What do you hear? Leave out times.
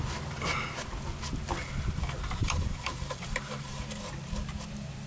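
Rust-rotted steel rocker panel of a 2000 Pontiac Grand Prix GT crumbling as rust flakes are broken away by hand, with scattered small clicks and ticks of debris falling onto pavement, over a low rumble.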